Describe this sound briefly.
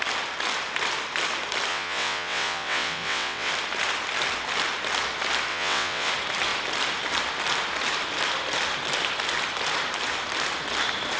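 Audience applauding.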